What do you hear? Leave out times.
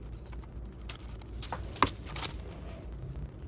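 Putty knife scraping as it spreads wood filler into a split wooden lid, with a plastic drop sheet crinkling under gloved hands and a few sharp clicks and knocks.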